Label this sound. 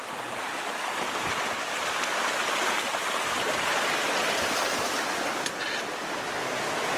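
waterfall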